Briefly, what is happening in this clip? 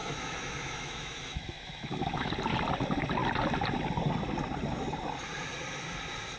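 Scuba diver's regulator breathing underwater.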